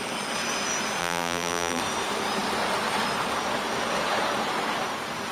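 HO-scale model train rolling along the track: a steady rushing of wheels on rail that swells a little as it passes.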